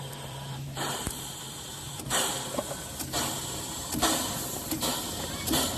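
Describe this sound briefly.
Replica 1802 Trevithick steam locomotive getting under way.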